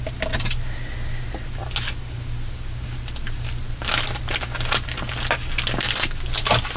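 Crinkling and small clicks of thin plastic as clear stamps are handled and peeled from their sheet, thickening about halfway through, with the loudest crackle a little past five and a half seconds in.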